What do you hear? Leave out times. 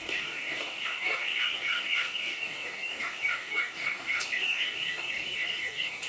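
A flock of ducks calling continuously, a busy stream of short, rapid quacks and chatter.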